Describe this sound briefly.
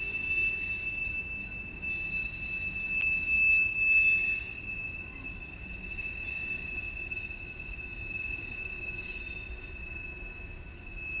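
Freight train of tank cars and covered hoppers rolling past.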